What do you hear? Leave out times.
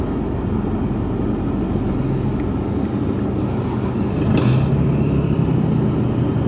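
Four-wheel drive's engine idling, heard from inside the cabin.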